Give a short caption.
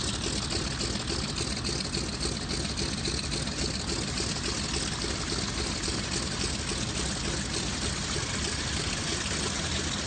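World War II Mitsubishi A6M Zero fighter's radial engine idling steadily on the ground with its propeller turning.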